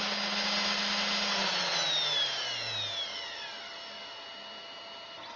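CNC router spindle with a double-flute upcut bit running at speed on perspex. About one and a half seconds in it is switched off, and its whine and hum fall steadily in pitch as it spins down over the next two seconds, leaving a faint steady hum.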